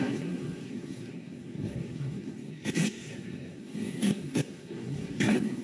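A few sharp knocks and clatters of objects handled on a desk, over the low murmur of a room full of people moving about.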